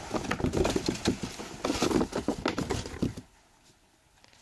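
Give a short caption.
Juvenile vervet monkeys scrambling about close to the microphone.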